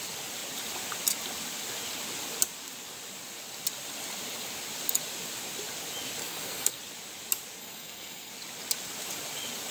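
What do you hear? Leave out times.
Steady rushing of a mountain stream, with scattered sharp clicks and taps at irregular intervals.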